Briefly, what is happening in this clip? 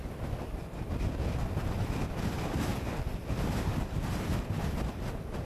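Strong gusting wind buffeting the microphone of a camera on a moving bicycle.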